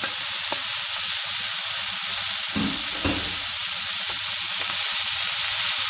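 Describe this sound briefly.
Chopped vegetables (shredded carrots, bell peppers) hitting hot oil in a stainless steel pan: light crackling.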